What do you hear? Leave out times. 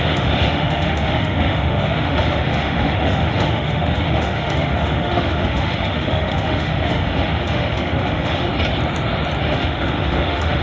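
Low, steady rumble of a passenger train running away down the line, slowly fading as it recedes.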